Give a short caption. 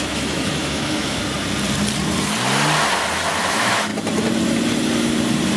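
Off-road vehicle engine revving under load during a tow-strap recovery.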